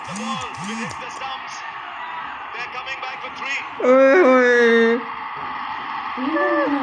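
Human voices: a few short sounds about half a second in, a loud drawn-out call about four seconds in, and a shorter call near the end, over a faint steady background noise.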